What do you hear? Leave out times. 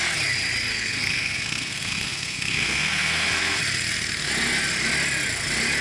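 Quad bike (ATV) engine running under way, its note dipping and rising again a couple of times and weakening in the later part, over a steady hiss.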